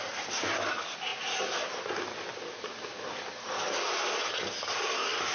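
Cardboard box being handled: its lid lifted off and the contents shifted, with scraping and rustling that get louder in the last couple of seconds as a plastic-wrapped item is pulled out.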